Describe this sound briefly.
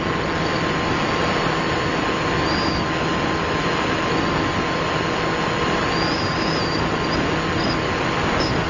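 Electric motor and propeller of a C1 Chaser FPV model plane running steadily, heard on board as a hum of several steady tones over rushing airflow noise.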